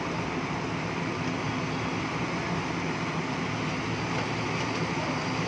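Diesel engine of a JCB tracked excavator running steadily, an even engine noise with a constant low pitch and no revving.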